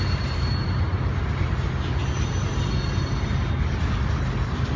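Coal train hopper cars rolling past: a steady low rumble of steel wheels on rail, with faint thin high squeals near the start and again from about two seconds in.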